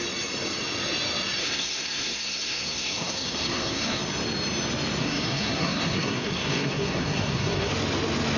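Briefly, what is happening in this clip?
Freight train of tank cars rolling past close by on a curve, the wheel flanges squealing against the rail in several steady high pitches.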